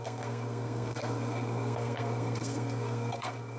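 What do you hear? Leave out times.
Metal kitchen tongs clicking and clinking against scallop shells as baked scallops are picked up one at a time and set down on a wooden board, a string of light irregular taps. A low steady hum runs underneath.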